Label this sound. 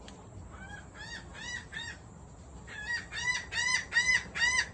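bird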